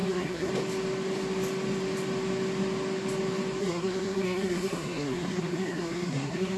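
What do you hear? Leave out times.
A steady mechanical hum with one strong held tone, unchanging throughout.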